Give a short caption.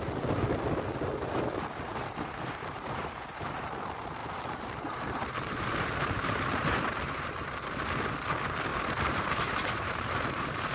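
Steady rushing noise of an Argo Cheribon passenger coach rolling along the track, heard from inside the train.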